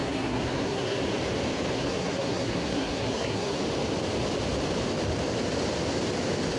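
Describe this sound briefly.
Ocean surf breaking on a sandy beach: a steady rushing wash of waves that swells and eases slowly.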